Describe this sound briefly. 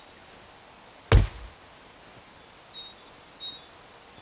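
Fiskars X25 splitting axe striking logs on a chopping block.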